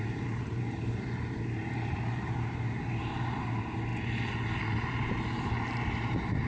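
Bizon combine harvester running steadily at work, a continuous diesel-engine and machinery drone heard across the field, with a few brief bumps near the end.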